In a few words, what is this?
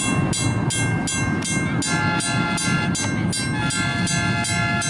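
crossing bell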